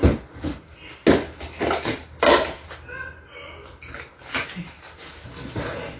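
Dishes and glasses being handled and set down on a kitchen counter: a run of clinks and knocks, the two loudest about a second in and again about a second later.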